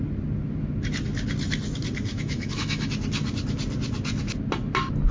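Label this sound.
cheese grater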